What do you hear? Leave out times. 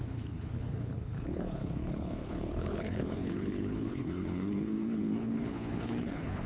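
Motocross bike engine, heard up close from the bike itself, revving up and falling back again and again as it is ridden hard round a dirt track, the pitch climbing through each gear and dropping at each shift or roll-off.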